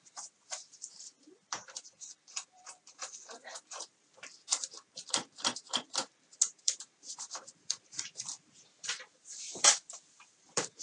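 Irregular small clicks, taps and rustles of hands handling small parts on a workbench, with one louder knock near the end.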